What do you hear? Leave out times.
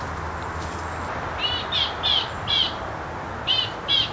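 A wild bird calling.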